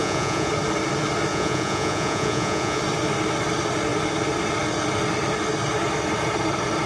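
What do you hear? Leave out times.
Plumber's gas blowtorch running with a steady, loud hiss, its flame held on a soldered copper pipe joint to heat it further because the solder won't flow: water still in the pipe is keeping the joint from getting hot enough.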